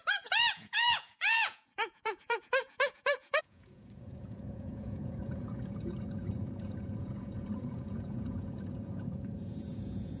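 A rapid series of hooting animal calls, about four or five a second, with a few higher rising-and-falling calls in the middle; they stop a little over three seconds in. A steady rushing, water-like noise follows and cuts off suddenly near the end.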